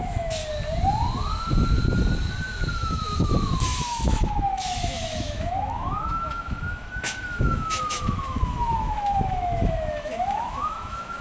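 Emergency vehicle siren wailing in slow cycles: a long falling tone, then a quick rise, repeating about every four to five seconds. Low rumbling noise and a few sharp clicks run underneath.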